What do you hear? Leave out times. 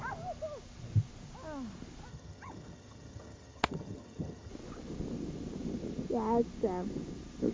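A team of sled dogs yelping and howling.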